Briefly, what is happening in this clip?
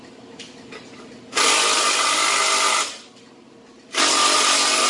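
Handheld power tool run in two bursts.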